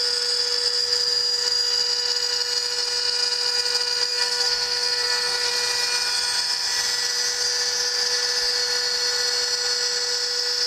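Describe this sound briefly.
CNC router spindle milling 5 mm aluminium sheet: a steady high-pitched whine with a bright, hissing cutting noise above it.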